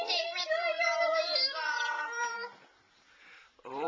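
Children's voices making a long, wavering sung or wailed sound that steps down in pitch, lasting about two and a half seconds and followed by a short pause.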